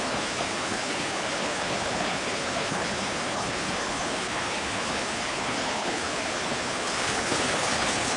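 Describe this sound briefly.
Iguazu Falls: heavy water pouring over the falls into the river below, a loud, steady rushing noise.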